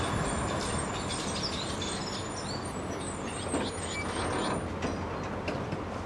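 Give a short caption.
DÜWAG Kurbelwagen tram running in over the rails and slowing to a stop.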